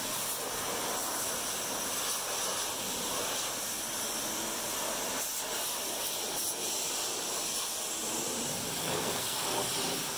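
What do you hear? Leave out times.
Pressure washer jet spraying water at close range onto a mower's body and tyre.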